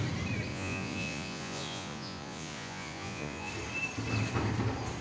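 Outdoor ambience: a steady low rumble with two thin, drawn-out whistling bird calls, the first about half a second in and the second about three seconds in.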